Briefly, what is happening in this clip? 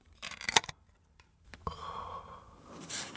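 Chopsticks scraping canned tuna out of its tin and mixing it into a bowl of ramen noodles: soft wet scraping and squishing with light clicks of wood on metal and ceramic.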